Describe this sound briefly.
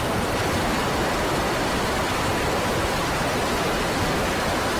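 Steady loud hiss that stays level and even throughout, with a few faint steady whistle tones in it. No engine note or revving is heard.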